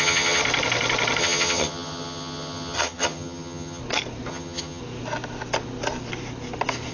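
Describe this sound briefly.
Studebaker SB2129 portable cassette recorder rewinding.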